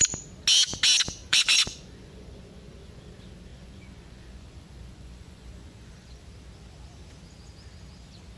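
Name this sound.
francolin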